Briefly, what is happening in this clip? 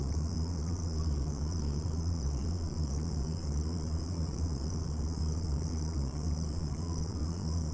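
Steady high-pitched chorus of insects chirring without a break, over a continuous low rumbling background noise.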